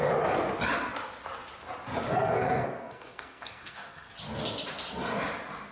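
Small dogs barking in play, in three bouts about two seconds apart.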